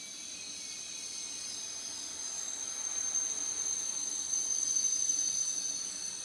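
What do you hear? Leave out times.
SBB ETR 610 tilting train rolling away along the platform track.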